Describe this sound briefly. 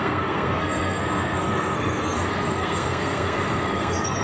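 Vaigai Superfast Express passenger coaches rolling slowly along the platform as the train draws in to a stop, a steady rolling noise of wheels on rail.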